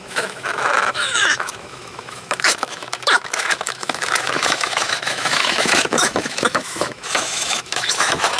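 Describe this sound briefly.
Plastic blister packaging and cardboard of a toy train box being pulled open and handled: irregular rustling, scraping and crackling with many sharp clicks.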